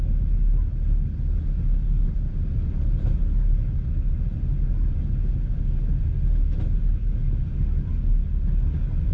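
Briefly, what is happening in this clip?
Steady low rumble of a moving vehicle, with no clear breaks.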